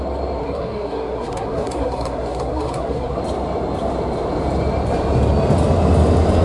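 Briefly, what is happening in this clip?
A locomotive runs close past on the platform line, its engine rumble building as it approaches.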